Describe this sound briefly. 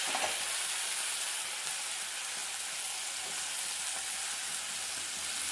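Chopped onions, green chillies and ginger frying in hot oil in a metal kadai: a steady sizzle, easing a little as it goes, while a flat steel spatula stirs them, scraping and clicking against the pan.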